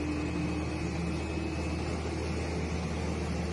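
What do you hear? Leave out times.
Pushback tug's engine running steadily under load as it pushes a Boeing 787-8 Dreamliner back, heard from on the tug, with a steady high whine over the low engine noise.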